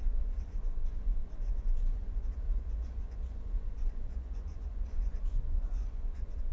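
Pen scratching on paper while writing out words by hand, in many short strokes, over a steady low hum.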